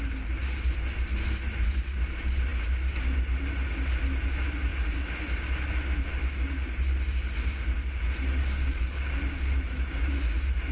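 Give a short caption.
A car driving at highway speed: steady road and engine noise with a heavy low rumble.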